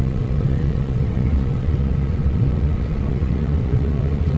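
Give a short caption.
Steady low rumble of an NI Railways diesel multiple unit running at speed, heard from inside the passenger carriage.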